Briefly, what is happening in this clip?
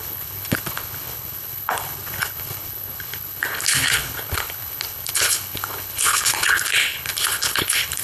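Close-up handling sounds of a small plastic case and pink slime add-ins.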